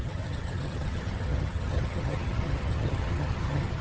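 A Ford 390 cubic-inch V8 with headers and glasspack mufflers running at a steady idle just after start-up, a deep, even low rumble.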